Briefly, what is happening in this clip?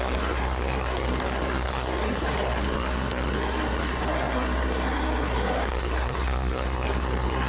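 Light aircraft engine running steadily in flight, heard on board, with a constant low hum under wind rush on the microphone.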